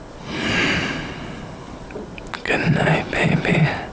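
A man's close-miked mouth sounds at whisper level: a breathy exhale, then a couple of sharp mouth clicks and three short, soft voiced sounds near the end.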